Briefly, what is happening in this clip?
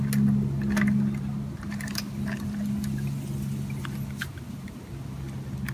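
Scattered small clicks and scrapes from a diecast model garbage truck being pushed by hand over dirt and its side-loader arm being worked, over a steady low hum.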